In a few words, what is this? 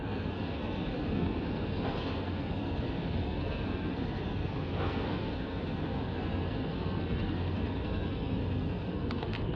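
rumble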